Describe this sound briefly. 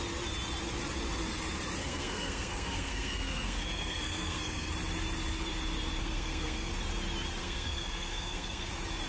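Fountain jets spraying and splashing into a stone basin: a steady rushing hiss.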